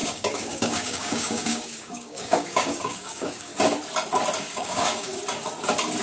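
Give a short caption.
Stainless steel pots, pans and utensils clanking against one another at irregular intervals as they are scrubbed and shifted about while dishwashing, with a scouring rasp between the knocks.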